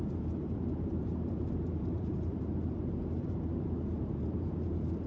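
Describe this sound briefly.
Steady in-flight cabin noise of a Boeing 737-700: the even, loud drone of its CFM56-7B turbofans and the airflow over the fuselage, with a constant deep hum underneath.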